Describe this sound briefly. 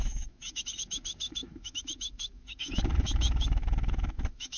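Great tit nestlings close to fledging cheeping inside a wooden nest box, short high notes repeated in quick runs. Bursts of scuffling and rustling come as the chicks jostle and move against the nesting material.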